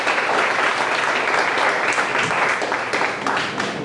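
Audience applauding, the clapping starting to fade near the end.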